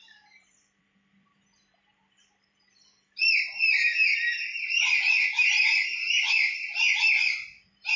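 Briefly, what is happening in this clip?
High chirping animal calls: a long unbroken run of calls.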